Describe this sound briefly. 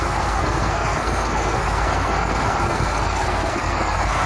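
Farm machinery engines running steadily under load, with wind on the microphone.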